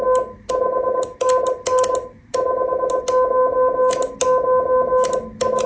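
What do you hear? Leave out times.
Morse code sent by hand on a small paddle key: a steady beep keyed on and off in dots and dashes, with sharp clicks at each element. It spells out a ham-radio exchange, 'QTH IS YOKOHAMA' and 'NAME IS TAKA'.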